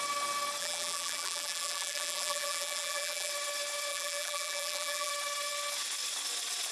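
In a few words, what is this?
horn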